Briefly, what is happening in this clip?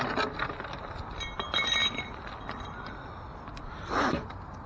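Metal objects clinking and clanking together.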